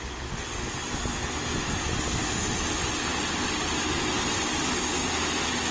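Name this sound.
diesel railcar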